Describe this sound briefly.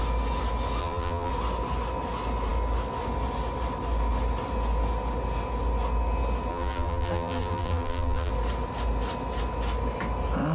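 Paintbrush rubbing and scrubbing across a canvas in repeated strokes, over a steady faint hum.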